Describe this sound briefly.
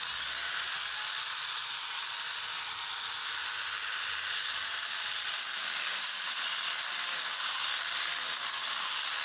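Electric angle grinder converted into a small chainsaw with a bar-and-chain attachment, running and sawing through a log.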